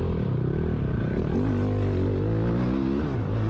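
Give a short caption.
Cannondale quad's single-cylinder four-stroke engine under load, revving up and dropping back over and over as the throttle is worked and gears change.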